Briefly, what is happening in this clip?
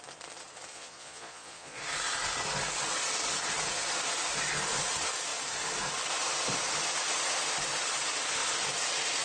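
Water heating in a pot on an electric stove.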